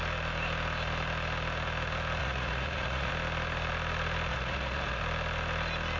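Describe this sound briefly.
Snowmobile engine idling steadily close up.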